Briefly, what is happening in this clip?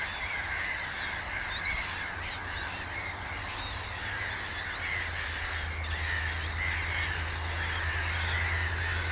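Mixed colony of Mediterranean and black-headed gulls calling constantly, many overlapping short calls with no pause.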